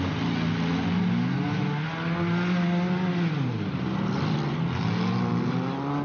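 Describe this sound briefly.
Several small demolition-derby cars' engines revving hard, rising and falling over one another as the cars reverse and ram, over a steady drone of many engines.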